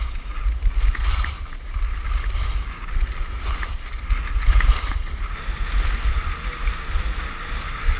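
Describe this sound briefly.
Wind buffeting the camera's microphone with a fluctuating low rumble during a downhill ski run, over the scraping hiss of skis on packed snow.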